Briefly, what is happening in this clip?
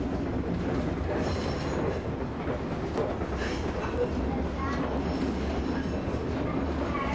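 Inside a streetcar bought from Toronto as it runs along the track: a steady, loud rumble of the wheels on the rails and the car's running gear, heard from within the cabin.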